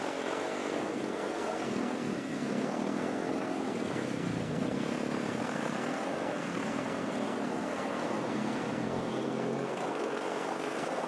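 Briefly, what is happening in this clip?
Quad ATV engines revving hard, the revs rising and falling over and over, as the quads churn through a muddy water trench.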